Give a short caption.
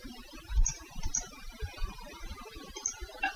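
Computer mouse buttons clicking faintly and irregularly, many clicks coming in close pairs.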